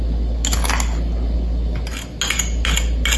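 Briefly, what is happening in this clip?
A metal spoon scraping and clicking as it spreads a white paste onto a roll of toilet paper.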